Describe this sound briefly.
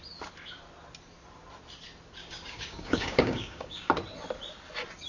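A few sharp knocks and clicks as the scooter's exhaust and rear wheel are handled and lifted off, with birds chirping in the background.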